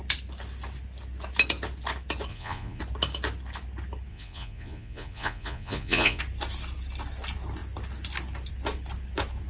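Metal spoon and fork clinking and scraping on a ceramic plate of rice, as a string of small, sharp clicks. The loudest clicks come just after the start and about six seconds in.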